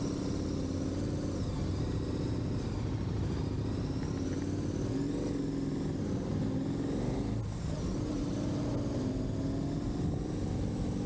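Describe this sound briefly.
Motorcycle engine running under way, its note climbing and sinking with the throttle, over a steady low rumble.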